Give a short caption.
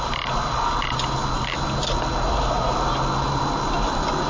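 Car driving, heard from inside the cabin: steady engine and tyre-on-road noise with a low hum.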